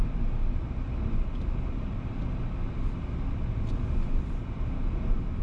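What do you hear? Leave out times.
Steady road noise heard inside a moving car's cabin: a low rumble of tyres and engine.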